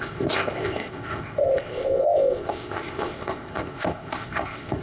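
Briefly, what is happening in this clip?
Kitchen knife chopping raw chicken on a wooden cutting board.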